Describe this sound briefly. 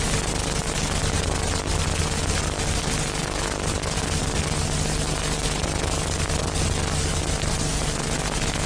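Steady crackle and hiss of an old silent-film transfer with no score: irregular clicks over even noise, with a low steady hum underneath.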